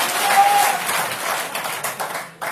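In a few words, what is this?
applause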